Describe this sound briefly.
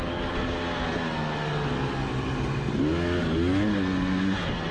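Husqvarna TE300i two-stroke dirt bike engine under way, its pitch rising and falling over and over as the throttle is opened and closed.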